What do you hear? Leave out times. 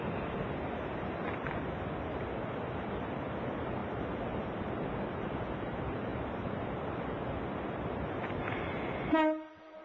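A steady rushing noise.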